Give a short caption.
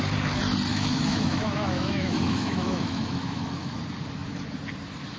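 Road traffic with a large coach bus passing close by.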